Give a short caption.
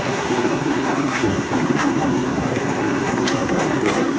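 Electric street tram running along its tracks, heard from inside: a steady rumble of wheels on rail under a motor hum that slowly rises and falls in pitch, with scattered clicks of the wheels over rail joints.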